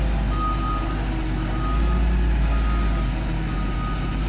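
A heavy machine's back-up alarm beeping at a single pitch, about once a second, over a steady deep engine rumble.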